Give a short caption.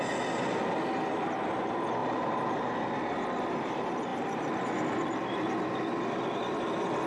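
Radio-controlled Komatsu D65PX model bulldozer crawling through loose soil: a steady, loud clatter and squeal of its metal tracks and drive.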